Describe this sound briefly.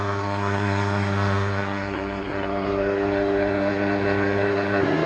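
Nirvana Instinct paramotor's engine and propeller running in flight.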